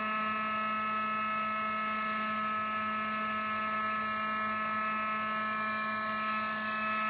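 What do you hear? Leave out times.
Stainless steel pepper milling machine (grinder) running at a steady speed, giving a loud, even hum with several high whining tones. Dried red chili peppers are being fed in to be ground into powder.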